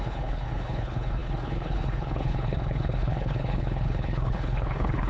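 Piston aircraft engine and propeller running steadily, heard from inside the cabin as a low, evenly pulsing drone that grows slightly louder over the few seconds.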